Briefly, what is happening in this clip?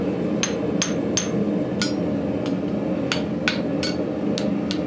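Hand hammer striking a hot cable-Damascus steel axe head on the anvil, in runs of quick, ringing blows with short pauses between them. A steady hum runs underneath.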